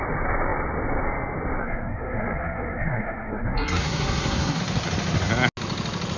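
Engine of a custom chopper trike running with a regular low putter, heard through a muffled, low-quality recording. The sound changes abruptly about halfway through and drops out for an instant just after that, where the footage is cut. The engine grows louder near the end.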